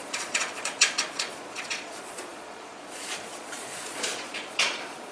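Light metallic clicks and ticks as motherboard standoffs are threaded by hand into the PC case's mounting holes: a quick run of clicks at the start, then a few single ones.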